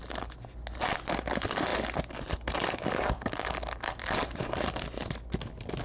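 Foil wrappers of 2018 Panini Chronicles baseball card packs crinkling and tearing as they are ripped open by hand, in quick uneven bursts with a sharp rip about half a second in.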